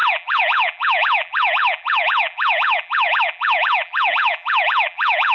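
ENKLOV wireless alarm hub's built-in siren wailing in fast falling sweeps, about three a second, because a zone 2 sensor has tripped the armed system.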